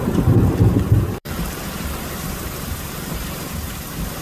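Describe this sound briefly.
Heavy rain pouring steadily onto a flooded street, with three rolls of thunder rumbling over it.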